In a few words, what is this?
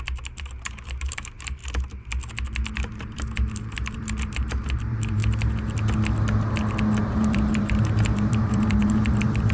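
laptop keyboard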